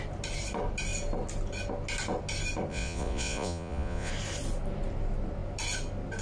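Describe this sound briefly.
Wooden chopsticks clicking and scraping against a ceramic plate, gathering up the last noodles, with a few short slurps of noodles in between.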